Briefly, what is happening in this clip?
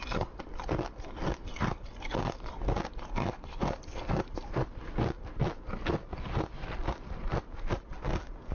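Pieces of ice being bitten and chewed close to a lapel microphone: loud, sharp, irregular crunches following one another in quick succession.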